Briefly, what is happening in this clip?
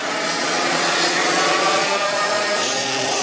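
Several minimoto pocket bikes' small two-stroke engines racing together, overlapping. Their pitch climbs as the bikes accelerate out of the corners and drops back as they ease off.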